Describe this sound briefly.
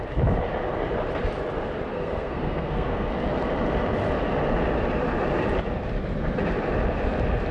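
Onewheel electric board ridden over asphalt.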